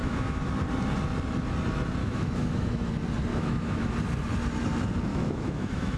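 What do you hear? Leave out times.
Yamaha MT-03 motorcycle's parallel-twin engine running under way.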